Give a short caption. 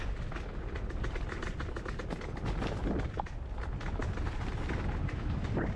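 MS Energy X10 electric scooter rattling and jolting over a rough dirt forest track, with heavy wind rumble on the microphone and a few harder knocks from bumps.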